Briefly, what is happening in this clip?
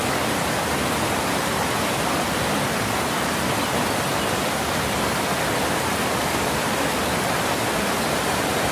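Water spilling over a low concrete weir into a churning pool: a steady rushing noise that stays even throughout.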